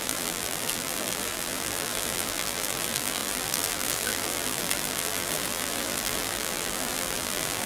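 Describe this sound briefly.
Heavy rain falling steadily, a dense hiss with many fine drop patters on hard surfaces.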